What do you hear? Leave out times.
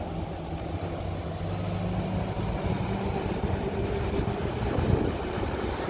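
Diesel engines of tipper semi-trucks running as the trucks pull forward with their dump bodies raised. It is a steady, low engine sound whose note shifts a few times.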